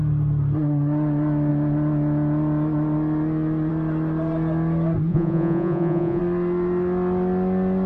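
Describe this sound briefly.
Peugeot 106 race car's 1.4 litre engine pulling hard under load, its pitch climbing slowly and steadily.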